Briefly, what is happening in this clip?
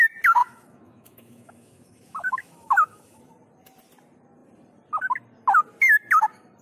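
Straw-headed bulbul singing loud phrases of whistled notes that sweep up and down, in three bursts.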